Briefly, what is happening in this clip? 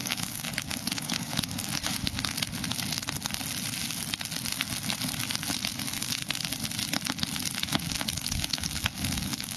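Small brush fire of pine straw, leafy branches and sticks burning, with a dense, steady crackle of fast little snaps and pops.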